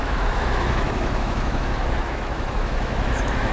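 Yamaha MT-07 motorcycle engine running steadily as the bike moves at low speed through traffic, over a general haze of road and traffic noise.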